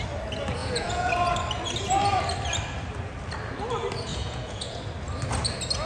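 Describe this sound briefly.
Basketball game sounds in an echoing gymnasium: a ball bouncing on the hardwood court under a steady background of crowd voices and player calls.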